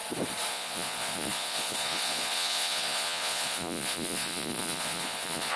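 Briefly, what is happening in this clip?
Hydraulic excavator's diesel engine running during concrete demolition, with irregular knocks and clatter.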